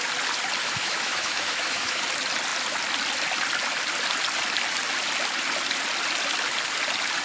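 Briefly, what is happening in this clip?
Small forest stream splashing over mossy rocks in a low cascade: a steady, unbroken rush and trickle of water.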